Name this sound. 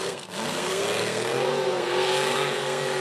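truck engine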